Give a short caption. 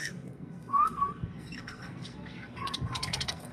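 Budgies calling.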